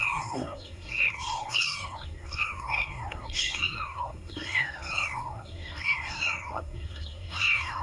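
Young kitten mewing over and over, about two short high-pitched calls a second, each rising then falling in pitch; the loudest comes near the end.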